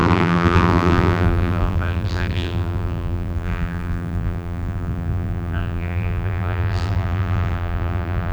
the steve henshaw gold cup 2022 ... twins practice ... dpa 4060s on t-bar on tripod to zoom f6 ...